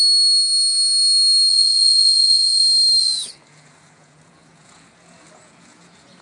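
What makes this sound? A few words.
whistle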